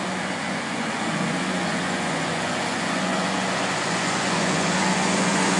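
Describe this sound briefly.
Class 158 diesel multiple unit running alongside the platform, its diesel engines droning over the rumble of the train.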